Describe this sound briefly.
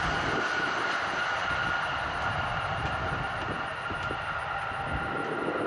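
Boeing KC-135R Stratotanker's four CFM56 (F108) turbofan engines as the tanker flies low past on landing approach.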